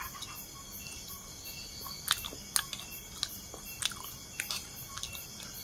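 A person chewing a mouthful of Maggi instant noodles, with a run of sharp little clicks about every half second from about two seconds in, quiet and close.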